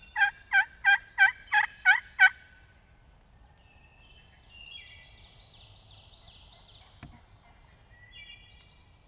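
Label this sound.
turkey call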